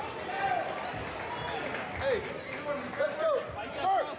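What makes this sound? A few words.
crowd voices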